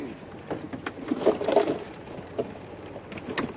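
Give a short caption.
Scattered clicks, knocks and scrapes of Dungeness crabs and the wire-mesh crab pot being handled as crabs are pulled out.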